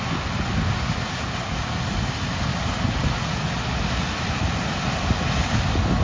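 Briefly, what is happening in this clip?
Case IH 2388 combine harvester running steadily while harvesting corn, its engine and machinery giving a continuous low rumble.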